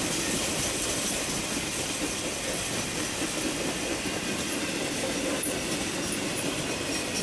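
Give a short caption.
Norfolk Southern RoadRailer train, highway trailers riding on rail bogies, rolling steadily past on steel wheels with a continuous rumble of wheels on rail.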